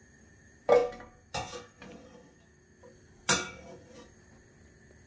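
A metal spoon strikes the inside of a stainless steel pot three times as lumps of coconut oil are knocked off it, each clink with a short metallic ring. The first two come about half a second apart, about a second in, and the third follows two seconds later.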